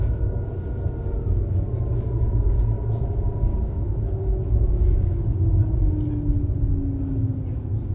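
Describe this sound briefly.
Inside a moving light-rail tram: the steady low rumble of the wheels and running gear, with the electric traction motors' whine gliding steadily down in pitch as the tram slows.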